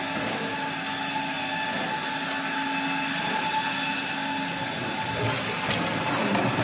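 Automatic toilet paper log saw cutting machine running: a steady mechanical hum with several steady tones. From about five seconds in it gets slightly louder and more rattly.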